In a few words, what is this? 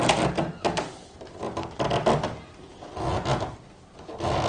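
hand rubbing wood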